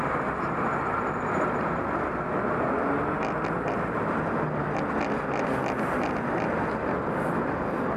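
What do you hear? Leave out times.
Heavy road traffic heard from a moving bicycle: lorry and car engines running close alongside, their notes rising and falling now and then over a steady rumble of tyres and wind.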